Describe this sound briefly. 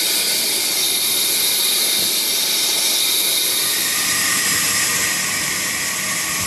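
JAI J550E electric band saw running, its blade ripping logs on the sawmill table, a steady hissing noise strongest in the high range.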